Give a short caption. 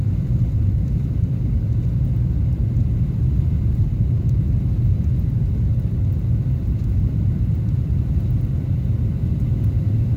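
Cabin noise of a Boeing 737-700 on its takeoff roll: the CFM56-7B turbofans at takeoff thrust and the wheels on the runway make a loud, steady low rumble.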